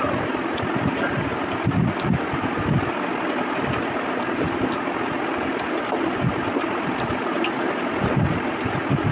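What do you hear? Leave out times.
Close-miked chewing and mouth sounds of a person eating curry and rice by hand: irregular soft low thuds with occasional sharp clicks, over a steady background hiss.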